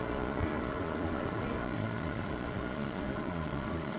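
Steady mechanical rumble of an amusement ride running with its cars carrying riders around.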